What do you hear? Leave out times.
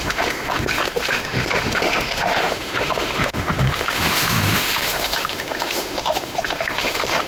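Animals eating at their feed, with dense, quick chomping and smacking sounds throughout.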